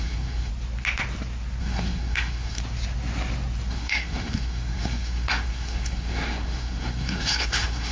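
Toe joints cracking as they are manipulated in a chiropractic foot adjustment: five sharp pops, a quick pair about half a second in, then single pops roughly every second and a half. Soft rustling of hands on the foot follows near the end.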